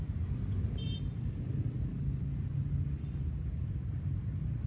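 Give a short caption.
Street traffic: a steady low rumble of vehicle engines running close by.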